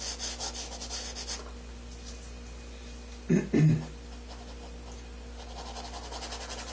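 Quick repeated rubbing strokes on a painting canvas as the underpainting is worked, in two spells with a quieter gap between them. A short burst of voice about three seconds in.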